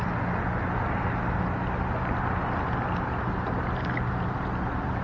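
Steady seaside background: a low, even motor hum under a soft wash of water and wind noise.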